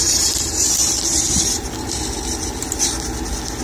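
Felt-tip marker held by a servo robot arm scratching across paper as the arm draws, with small clicks. The scratching is loudest in the first couple of seconds, then fainter.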